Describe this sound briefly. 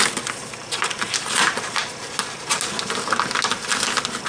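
Water boiling in a pot with a steady hiss, broken by a few sharp metal clinks of a mesh strainer against the pot.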